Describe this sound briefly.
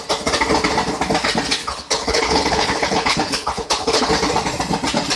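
Indian Railways passenger coaches passing close at speed: loud rumble and rattle of wheels on the rails, dipping regularly as each coach goes by.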